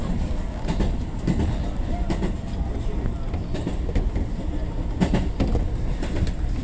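Ride noise inside a JR East 205 series 3100 subseries electric train running between stations: a steady low rumble of wheels on the track, with scattered sharp clicks.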